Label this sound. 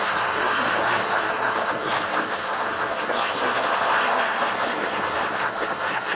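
audience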